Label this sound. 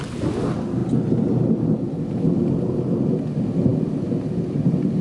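thunder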